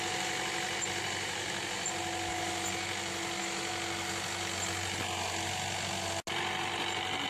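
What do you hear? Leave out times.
Diesel farm tractor engine running steadily under load as it pulls a seed drill through tilled soil.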